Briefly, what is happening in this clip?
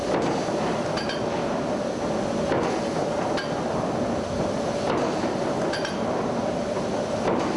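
Forge machinery handling red-hot steel bar: a loud, steady mechanical din with a constant hum and scattered metallic clanks.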